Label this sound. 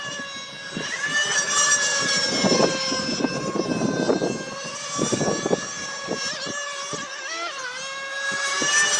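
RC boat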